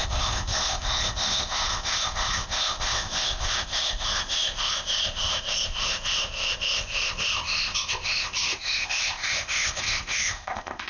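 Hand panel saw cutting through two oak handle blanks clamped in a vise, in quick, even back-and-forth strokes, about three to four a second. The sawing stops near the end.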